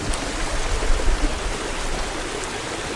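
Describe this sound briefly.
A small mountain stream running over rocks, a steady rushing of water.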